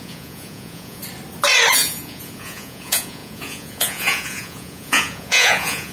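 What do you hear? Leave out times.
Alexandrine parakeet giving a string of short squawks and chirps at its own reflection in a mirror.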